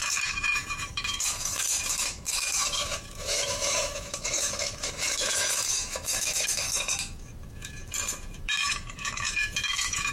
Sound effects > Objects / House appliances
Metallic rustling, tinny rattling
A field recording of random scraping, rattling and rustling with small metallic objects.
metallic, Rattling